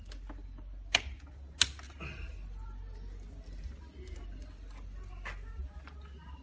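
Two sharp clicks about two-thirds of a second apart, a little over half a second in, from a miniature circuit breaker being handled and fitted in a distribution board, over a steady low hum.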